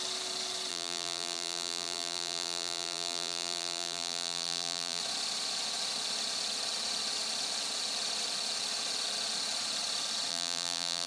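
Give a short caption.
Smarty AT-300 lathe running on its belt drive, powered by a 750 W three-phase motor on a variable-frequency drive. A steady whine and hiss.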